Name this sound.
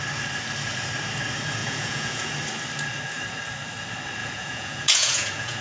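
machine hum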